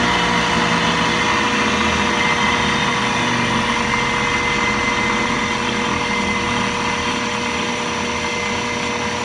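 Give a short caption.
Powermatic 90 wood lathe running on its belt-and-variable-pulley drive as the speed handle is moved to bring it up in speed.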